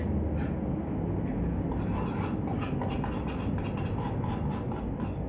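A utensil scraping against a frying pan as eggs are stirred, in quick, irregular scratchy strokes.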